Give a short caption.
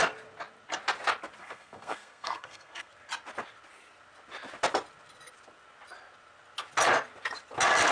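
Hammer blows on a bent pressed-steel part of an old Ertl toy tractor, in short runs of quick taps with pauses between them: the part is being beaten back into shape. The first blows ring out as on an anvil; the later ones are duller, struck over a wooden block held in a bench vise.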